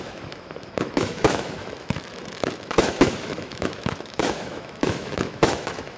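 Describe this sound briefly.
A 35-shot, 19 mm consumer fireworks cake firing.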